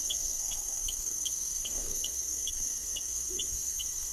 Trabalho realizado para a disciplina de Sonorização I - Marina Mapurunga - UFRB.
Flora Braga